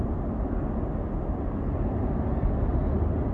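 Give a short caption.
Steady outdoor background rumble, with no distinct events.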